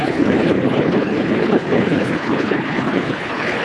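Steady open-air noise, a rumble with a hiss over it, with indistinct voices of players and spectators in the background.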